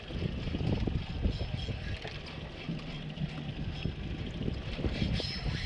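Wind buffeting the microphone on a small boat at sea, an uneven low rumble that swells and fades in gusts.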